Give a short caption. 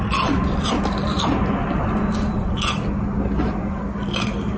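Crisp homemade oil-puffed chips being bitten and chewed.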